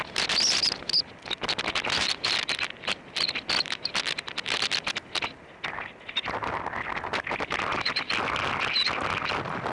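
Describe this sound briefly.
Wind buffeting the microphone of a bicycle-mounted camera on a downhill ride into a headwind.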